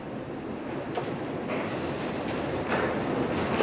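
Lecture hall background noise: a steady rushing hiss and rumble with no speech, slowly growing louder.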